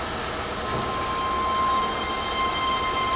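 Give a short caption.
Meitetsu electric train accelerating, its motors whining in several tones that glide upward over the rumble of wheels on rail.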